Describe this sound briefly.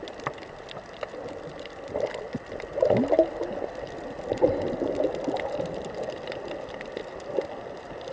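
Underwater sound picked up through a camera's sealed waterproof case: a steady, muffled water hiss with scattered sharp clicks.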